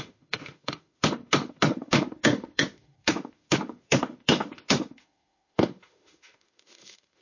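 Hammer blows in a quick, even run, about three a second, knocking at the refrigerator compressor's air intake to pry it off. The blows stop about five seconds in, with one last strike near six seconds, then light handling noise.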